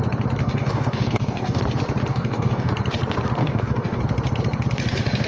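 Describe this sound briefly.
A vehicle engine running at a steady speed, heard from on board while driving along.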